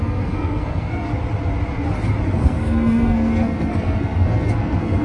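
John Deere 7R330's 9-litre six-cylinder diesel running at low revs, heard from inside the cab as the tractor pulls away slowly. A brief steady hum rises above it about three seconds in.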